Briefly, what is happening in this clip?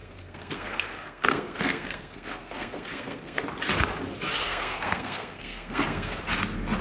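Corrugated cardboard shipping carton being pulled open and handled by hand: irregular scraping and rustling of cardboard against cardboard, with scattered short knocks.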